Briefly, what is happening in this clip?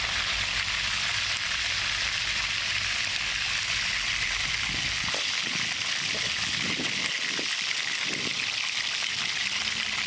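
Whole chicken frying in hot oil in a frying pan, a steady dense sizzle.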